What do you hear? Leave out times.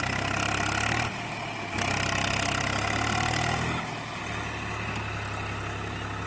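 Swaraj 834 XM tractor's three-cylinder diesel engine working hard under load, revving up in four spells and dropping back between them. It is straining to pull a fully loaded sand trolley through deep sand.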